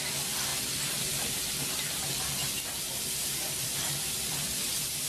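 Kobe beef cubes sizzling on a hot teppanyaki steel griddle, a steady hiss, over a faint steady low hum.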